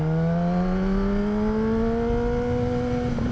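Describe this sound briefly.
Kawasaki ZX-10R inline-four with a Graves race exhaust: a low, steady engine note.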